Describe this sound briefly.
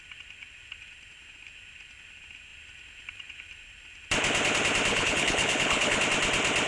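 AR-15 rifle with a Palmetto State Armory upper being bump-fired.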